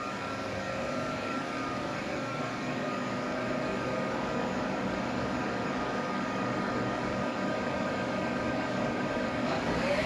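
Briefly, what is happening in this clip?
Doosan Puma 500 CNC lathe running with a steady machine hum.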